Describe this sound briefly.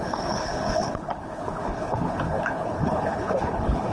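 Underwater sound of scuba diving.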